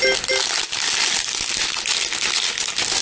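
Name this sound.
plastic wrapping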